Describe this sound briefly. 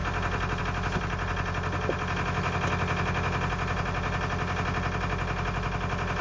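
A sailboat's engine running steadily, a constant drone.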